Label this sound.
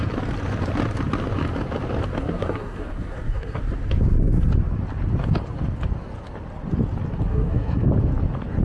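wind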